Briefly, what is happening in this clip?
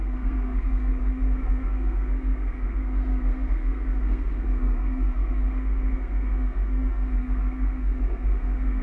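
Inside a Bombardier AGC electric multiple unit running at speed: a steady rumble with a constant hum.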